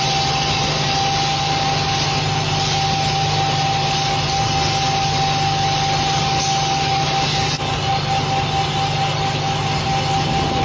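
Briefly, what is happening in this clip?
Farmall M tractor's four-cylinder engine running steadily to drive a PTO generator, with a constant high whine over the engine sound.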